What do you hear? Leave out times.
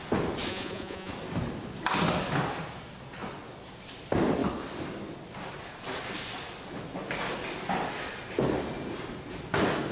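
Duckpin bowling alley.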